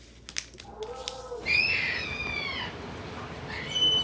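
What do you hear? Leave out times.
A young girl's whining, wavering cries: several short ones.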